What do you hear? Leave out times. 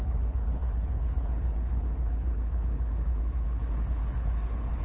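Union Pacific diesel-electric locomotives running close by with a steady, heavy low engine rumble as the units creep slowly along the track.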